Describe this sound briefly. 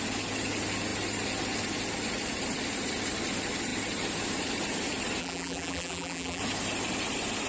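Plasser ballast cleaning machine running and digging out and cleaning the track ballast: a loud, steady mechanical noise with a constant low hum underneath.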